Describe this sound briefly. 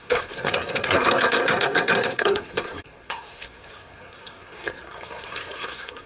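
Wet silk skeins squelched and splashed by hand in a pot of dye liquor.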